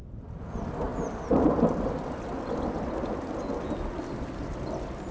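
Thunder with heavily boosted bass: a rumble builds, a loud clap breaks about a second in, and a long rolling rumble follows.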